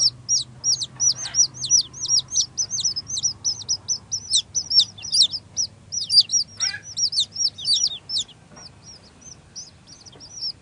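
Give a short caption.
Newly hatched chicks peeping: a dense stream of short, high peeps that fall in pitch.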